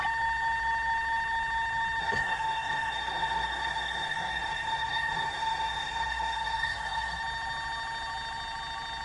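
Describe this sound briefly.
Sherline CNC mill's motors giving a steady high electrical whine in two tones.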